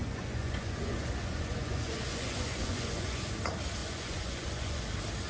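Sauce sizzling and steaming in a steel wok as it is stirred with a metal ladle over a high-flame commercial gas burner, with a steady low roar underneath. The hiss grows brighter about two seconds in, and there is one sharp clink of the ladle on the wok a little later.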